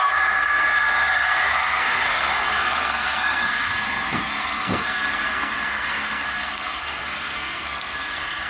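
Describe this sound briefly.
HO scale model double-stack intermodal train rolling past on the layout track.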